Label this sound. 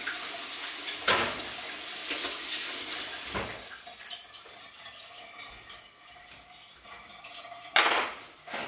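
water tap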